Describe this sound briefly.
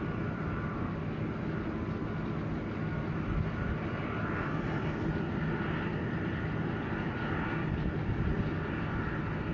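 Distant jet aircraft engines running steadily: a continuous low rumble with a faint high turbine whine.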